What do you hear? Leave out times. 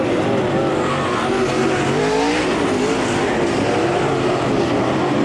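Several dirt late model race cars' V8 engines running hard on a dirt oval. Their overlapping engine notes keep rising and falling as the cars pass and go through the turns.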